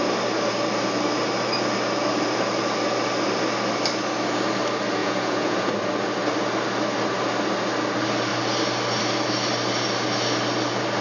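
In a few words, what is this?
milling machine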